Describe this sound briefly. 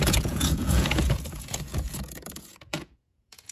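Dry dog kibble being handled in a plastic food bag: crinkling plastic and rattling pellets.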